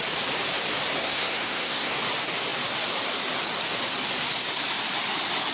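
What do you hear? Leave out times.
Waterfall dropping off a limestone ridge into a sinkhole.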